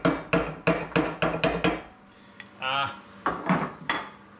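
Hammer blows on the seized parts of a rusted cast-iron arbor press, a quick even run of about four strikes a second with a metallic ring, stopping about two seconds in.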